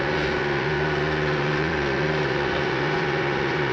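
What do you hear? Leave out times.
Tour boat's engine running at a steady, even pitch for the whole stretch, over a steady rush of churning water.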